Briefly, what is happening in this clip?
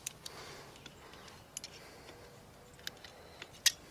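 Small metal clicks and taps from the parts of an air compressor pressure switch being handled and fitted together by hand, scattered irregularly.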